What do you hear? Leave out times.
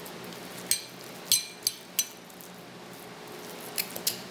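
A spoon stirring egg and rolled oats into a batter in a ceramic bowl, clinking against the bowl's side: a few scattered clinks.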